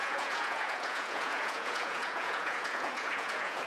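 Applause from a small audience in a meeting room: steady clapping by many hands that eases off near the end.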